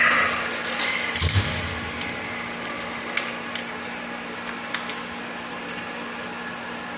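Small tools and metal hardware being handled on a workbench: a brief rattle at the start, one sharp knock about one and a half seconds in, then a few faint clicks.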